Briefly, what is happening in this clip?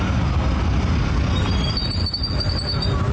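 Road traffic running on a city street.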